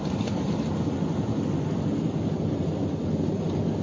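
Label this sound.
boat engine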